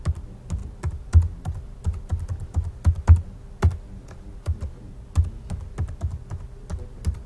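Computer keyboard being typed on: an uneven run of clicking keystrokes with short pauses between bursts.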